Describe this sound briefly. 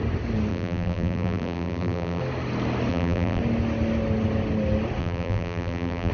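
Jet ski engine running at speed, its note rising and falling again and again with the throttle and the chop, over the rush of water spray.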